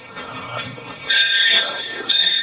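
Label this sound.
fire alarm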